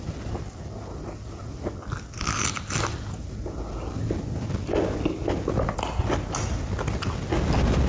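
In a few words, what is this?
eating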